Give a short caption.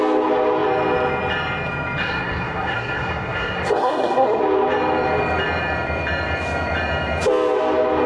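Union Pacific SD70ACE diesel locomotive running light and sounding its air horn in about eight blasts, mostly long, with short gaps between them: grade-crossing signals.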